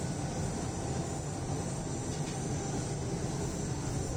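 Steady loud roar of the burner under a large pot of rice water at a full boil.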